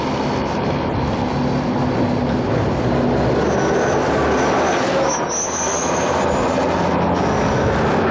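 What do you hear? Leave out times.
Armoured personnel carrier engine and running gear, heard loud and steady from close by as the vehicle moves.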